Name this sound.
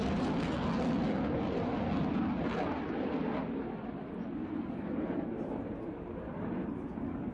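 jet engine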